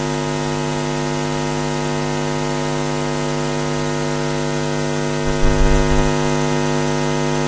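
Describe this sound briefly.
Steady electrical mains hum.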